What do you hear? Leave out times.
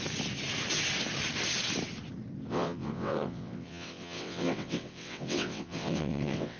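Something being hammered into the ground: a run of irregular thunking strikes, some in quick succession, with pauses between.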